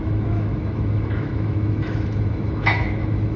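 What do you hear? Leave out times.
Steady low machinery hum with a constant tone, typical of an engine or generator running at a construction site.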